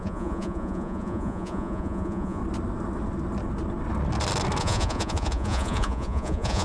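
Car driving on a highway, steady road and engine noise heard from inside the cabin. About four seconds in, a louder rushing hiss with rapid clatter sets in as slush sprays over the windscreen and the car swerves off the road.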